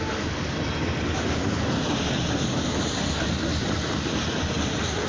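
Loaded coal hopper cars rolling past at close range: a steady, loud rumble of steel wheels on rail, broken by a dense run of knocks as the wheels cross the rail joints.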